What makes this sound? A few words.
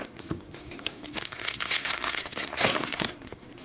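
card pack wrapper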